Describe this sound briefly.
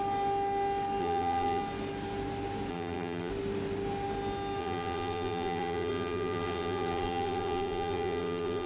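ATC CNC router spindle running with a steady high-pitched whine while its bit cuts grooves into a sheet of board.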